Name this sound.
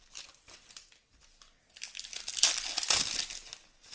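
foil card pack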